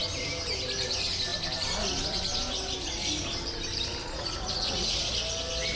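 Many caged songbirds singing at once: a dense, continuous chatter of quick high chirps and trills, with no pause.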